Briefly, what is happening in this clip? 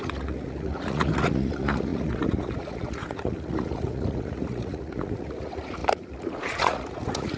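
Wind buffeting the microphone over water moving around a wading angler.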